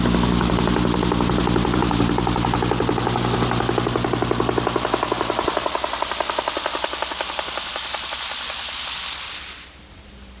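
Helicopter rotor chopping steadily at about ten beats a second, fading away and cutting off abruptly about nine and a half seconds in, leaving faint tape hiss.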